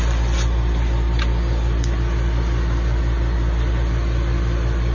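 RV air conditioner running: a steady low hum that does not change.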